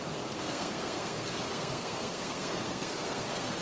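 Steady rushing of a fast-flowing irrigation canal, its water churned and splashed by a wild Asian elephant struggling in it.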